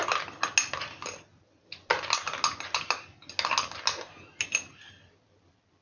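Metal spoon clinking and scraping against the inside of a tumbler while stirring sattu flour into water to dissolve the lumps, in three quick spells of rapid taps with short pauses between them.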